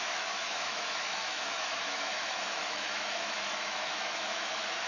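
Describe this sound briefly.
LNER Class A4 Pacific No. 60009 Union of South Africa standing with steam blowing off from its safety valves: a loud, steady hiss.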